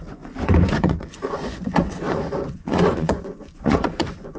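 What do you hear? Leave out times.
Plastic C-pillar trim panel of a 2015+ Honda Fit being popped off the body: a run of clicks and knocks as its clips release and the panel is worked free, with several louder thuds among them.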